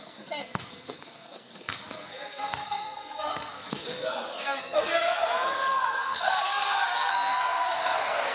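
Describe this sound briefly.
Basketball bouncing on a hardwood gym floor during play.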